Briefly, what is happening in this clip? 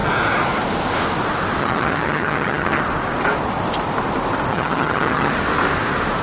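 Storm at sea heard from aboard a boat.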